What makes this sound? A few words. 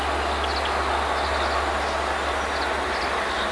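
birds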